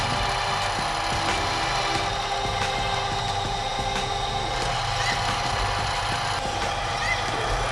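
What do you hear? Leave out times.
CNC milling machine running a drilling cycle, a small drill in the spindle boring holes in a soft metal workpiece. There is a steady whine held at one pitch over a low hum.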